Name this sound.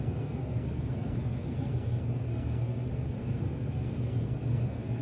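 sparrow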